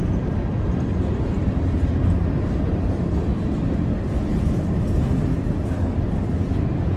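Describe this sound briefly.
Freight train of covered grain hopper cars rolling past close by: a steady rumble with the clatter of steel wheels over the rails.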